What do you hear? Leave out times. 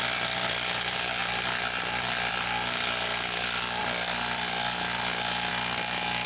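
HILTI half-inch cordless impact wrench on speed 3, hammering steadily and without a break as it drives a half-inch by 10-inch coarse-threaded bolt down into a wooden stump.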